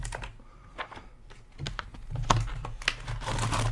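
Foil trading-card pack wrappers crinkling and rustling as packs are handled, with light clicks and taps of cardboard boxes being moved.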